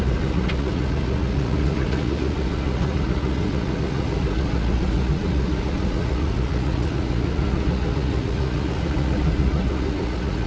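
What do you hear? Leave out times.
Small fishing boat's motor running steadily at a constant speed while the boat is underway, with water and wind noise beneath.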